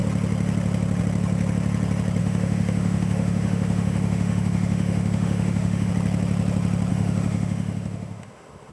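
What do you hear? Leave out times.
Narrowboat engine running steadily under way, with the propeller churning the water.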